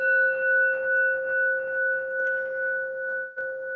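A metal singing bowl, struck once just before, ringing on with a clear low tone and a higher overtone. The highest overtones die away in the first couple of seconds, while the main tone wavers gently in loudness as it slowly fades. It is rung as a meditation bell to call a moment of centering.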